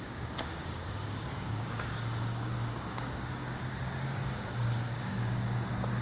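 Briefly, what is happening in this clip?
A steady low hum that wavers slightly in pitch, over outdoor background noise, with a few faint clicks.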